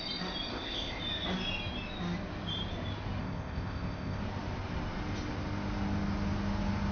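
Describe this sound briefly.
Bulgarian class 32 electric multiple unit rolling slowly past close alongside.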